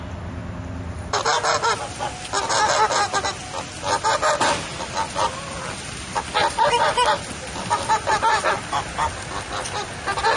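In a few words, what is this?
goose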